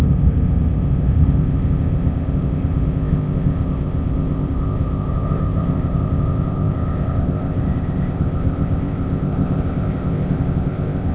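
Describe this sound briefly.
Boeing 787 Dreamliner's engines on the takeoff roll, heard from inside the cabin: a loud steady rumble with thin whining tones that rise slowly in pitch as the aircraft gathers speed.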